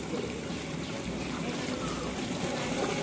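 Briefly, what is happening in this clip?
Beef curry bubbling in a large aluminium pot while a long ladle stirs through the meat.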